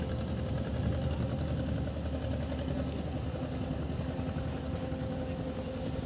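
Engine of a wooden fishing boat running steadily as the boat motors past, a continuous low drone with a steady hum.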